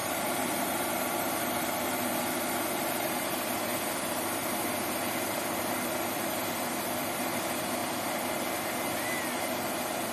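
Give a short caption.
Changfa crawler combine harvester running steadily at work, its engine and threshing machinery giving a constant even drone while the unloading auger discharges rice grain.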